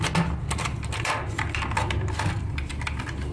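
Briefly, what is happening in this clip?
Hard plastic toy parts clicking and clattering as a children's activity toy is handled and its plastic shell fitted back together, many sharp clicks at an uneven pace.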